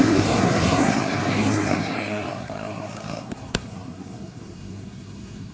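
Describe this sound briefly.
A pack of racing karts with flathead single-cylinder four-stroke engines passes at speed.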